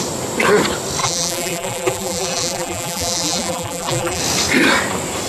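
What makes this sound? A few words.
insects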